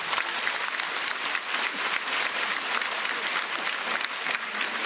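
The orchestra's final chord breaks off in the first moment, then a theatre audience applauds steadily.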